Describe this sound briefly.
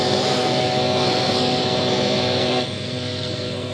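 Septic-tank vacuum truck's engine running steadily, powering the suction through the hose in the sewer drain.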